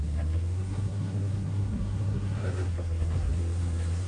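Sany SY365C excavator's diesel engine running steadily under load while limestone boulders drop from the bucket into a steel dump truck bed, with a few knocks and clatters of rock on steel in the second half.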